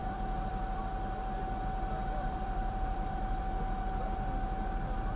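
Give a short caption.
Fire engine running steadily to power its aerial ladder: an even rushing noise with one constant hum that holds the same pitch throughout.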